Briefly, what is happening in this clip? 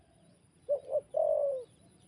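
A decoy dove cooing in repeated short phrases of about two to four low coos each.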